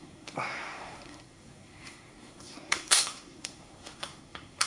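A short rubbing scrape, then a handful of sharp clicks and light knocks. These are the hard parts of an airsoft rifle's receiver being worked by hand while a stuck body pin is freed.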